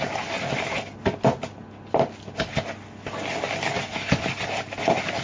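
Wooden spoon beating a soft butter, sugar and egg mixture in a plastic mixing bowl: soft scraping and squelching with irregular knocks of the spoon against the bowl.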